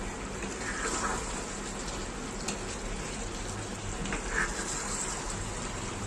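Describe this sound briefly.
Chicken curry in thick gravy stirred with a metal spatula in a kadhai, giving wet sloshing and scraping in several louder bursts over a steady simmer.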